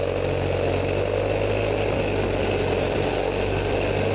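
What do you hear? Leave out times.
Honda Silver Wing scooter's engine running at low speed.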